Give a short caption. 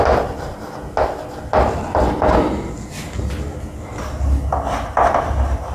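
Chalk writing on a blackboard: a series of short, faint, irregular scratches and taps as letters are written.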